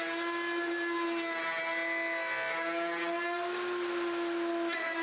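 Plunge router running at steady speed as it cuts a notch into plywood, a constant high whine with a few slight dips as the bit takes the wood.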